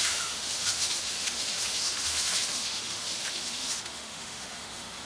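Garden hose spray nozzle spraying water onto potting soil in plastic buckets: a steady hissing patter that grows softer about four seconds in.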